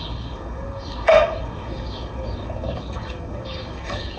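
Metal cup-pull hardware and its screws being handled and fitted to a painted wooden drawer front: one sharp clack about a second in, then faint small clicks and scrapes.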